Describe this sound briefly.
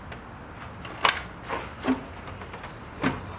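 Hard plastic parts of a Range Rover Classic center console clicking and clacking as a small tray is worked in and out of its slot and the console is handled. The sound is a scatter of separate sharp knocks.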